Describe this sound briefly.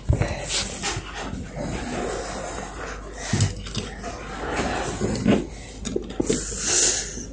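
Plastic Lego bricks being handled and pressed together: scattered sharp clicks and light rustling, with a few brief, louder hissing sounds.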